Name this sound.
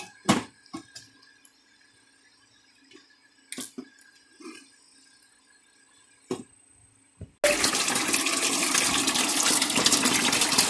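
water splashing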